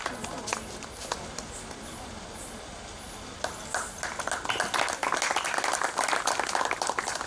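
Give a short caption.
Audience clapping. It thins out after the first moment.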